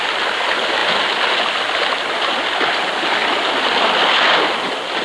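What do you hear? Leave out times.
Surf washing on a shore, with a few sharper splashes.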